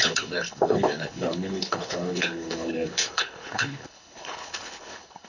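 Forks and plates clinking during a meal, with voices in the background, for about three seconds; then it goes much quieter, with a brief faint hiss.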